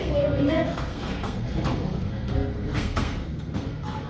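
Indistinct talking, echoing in a large training hall, with a few short knocks, the clearest about three seconds in.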